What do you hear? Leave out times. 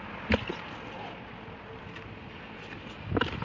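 Toads in a cardboard box.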